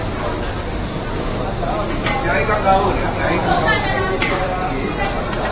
瑞芳美食街, 龍興里, New Taipei City - In the food court
In the food court, Many vendors and snack bar
Sony PCM D50+ Soundman OKM II
Ruifang District, New Taipei City, Taiwan, 5 June 2012